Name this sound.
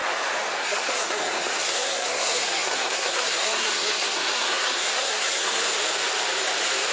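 turboprop aircraft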